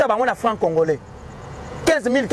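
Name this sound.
car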